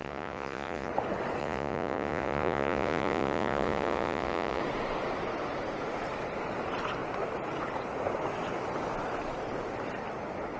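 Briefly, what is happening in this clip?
Ocean surf breaking and washing up the shore: a steady rush of waves that swells louder a few times.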